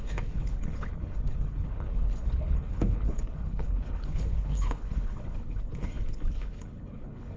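Steady low rumble of wind and water around a sea kayak, with a few scattered small clicks and knocks; it eases slightly near the end.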